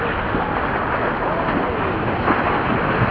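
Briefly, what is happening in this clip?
Seawater splashing and sloshing around a surfboard's nose right at the camera.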